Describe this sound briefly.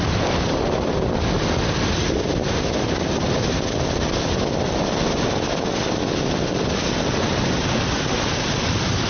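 Steady wind rushing over the microphone, with water noise, recorded from a boat under way.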